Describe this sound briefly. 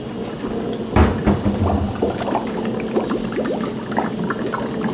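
Exhaled breath blown through a drinking straw into a glass of red cabbage indicator solution, bubbling steadily and frothing the liquid.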